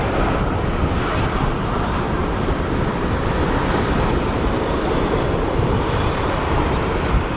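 Boeing 777-200ER airliner's twin jet engines running with a steady, loud, even noise as the aircraft moves slowly along the runway.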